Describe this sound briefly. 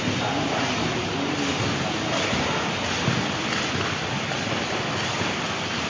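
Swimming pool ambience: a steady wash of rushing water noise with indistinct voices mixed in.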